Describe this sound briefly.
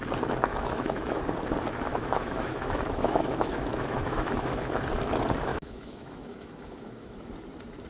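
Tyres of an electric mountain bike rolling over a rough, stony dirt track, with frequent small knocks and rattles from the bike.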